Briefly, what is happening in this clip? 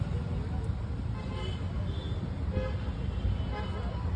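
Roadside traffic: a steady rumble of passing vehicle engines.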